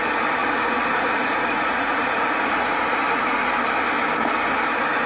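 Spirit box, a portable PLL radio scanning across the band, giving a steady hiss of radio static.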